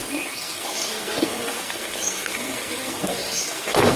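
Outdoor street ambience with small birds chirping now and then, and one sharp thump about four seconds in.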